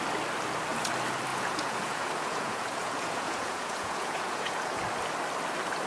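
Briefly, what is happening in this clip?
Shallow, fast trout river running over riffles: a steady rush of moving water, with a few faint clicks.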